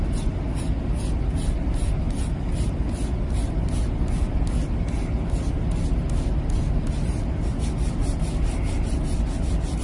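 Colored pencil scratching on paper in quick repeated shading strokes, about three to four strokes a second.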